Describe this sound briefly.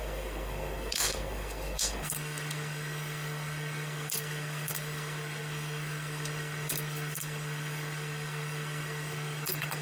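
Scattered sharp metallic clicks and taps of a soldering iron and pliers on the amplifier's circuit board while desoldering old output capacitors, over a steady low hum.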